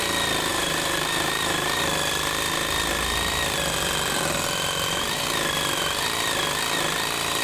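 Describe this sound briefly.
DeWalt 18-volt cordless reciprocating saw cutting through an old rotten wooden gate post, its motor whine wavering up and down in pitch as the blade works.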